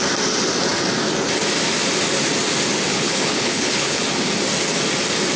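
Chopped onion and green onion sizzling in hot oil in a frying pan: a steady hiss that dips briefly about a second in.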